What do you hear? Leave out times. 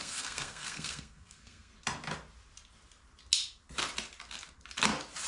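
Plastic-wrapped foam packing sheet rustling and crinkling in several spurts as hands press and pull at it inside a cardboard box.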